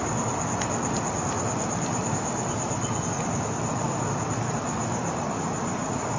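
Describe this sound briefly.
Crickets trilling steadily at a high pitch, over a constant low rumbling background noise.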